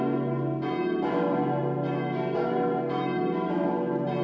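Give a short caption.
Full peal of four 1922 cast-steel church bells, tuned B, D, E and F-sharp, swinging together in a continuous, overlapping clang of strikes. The deep B bell stands out clearly above the others. The peal suffers from unfavourable voicing, and the uploader notes that the D bell's clapper strikes mostly on one side only.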